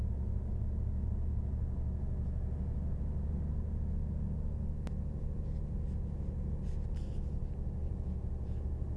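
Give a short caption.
Steady low rumble of a coach's engine and road noise heard inside the passenger cabin while it drives, with a few faint clicks or rattles.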